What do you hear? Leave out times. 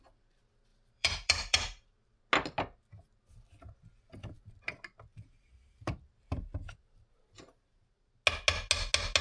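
A wrench clicks on the nut of a crankshaft puller tool as it draws the aluminium engine case halves together, with a hammer tapping on the case in between. The taps help the countershaft through its bearing, where it is a little tight. The sound comes in short runs of rapid clicks, with single knocks in between.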